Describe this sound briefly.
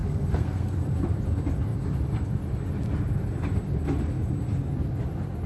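Mail Rail narrow-gauge passenger train running through the tunnel, heard from aboard: a steady low rumble of wheels on rail, with faint scattered clicks.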